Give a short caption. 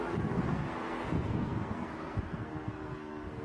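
E57 electric motor siren under its mushroom-shaped protective roof, winding down after being switched off: one steady tone slowly falling in pitch and fading.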